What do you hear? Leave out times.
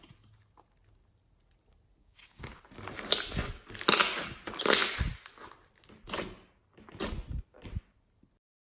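Fluffy slime loaded with beads and glitter being squeezed and stretched by hand in a glass bowl: irregular crackles, clicks and squishes.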